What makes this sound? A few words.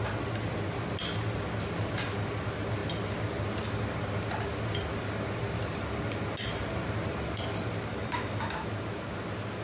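fork and bowl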